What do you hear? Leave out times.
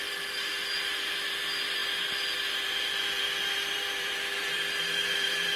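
Water-cooled brushless CNC router spindle running while its bit carves a wood slab: a steady whine over the noise of the cutting, with a few brief changes in tone.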